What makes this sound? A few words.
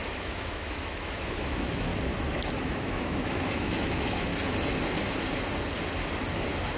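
surf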